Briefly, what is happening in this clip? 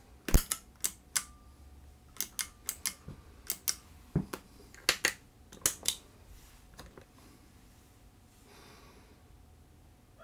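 Guitar pedal footswitches clicking, many in quick pairs or small clusters, with a few heavier knocks among them.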